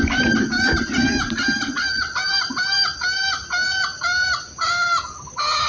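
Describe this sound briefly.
Green junglefowl hen clucking.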